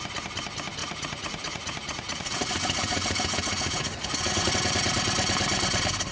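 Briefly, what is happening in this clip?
Small vertical model steam engines running on live steam, with a fast, even beat of exhaust and clattering valve gear.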